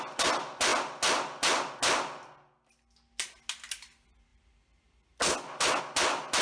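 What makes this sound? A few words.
pistol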